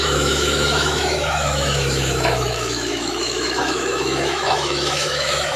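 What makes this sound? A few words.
tractor engine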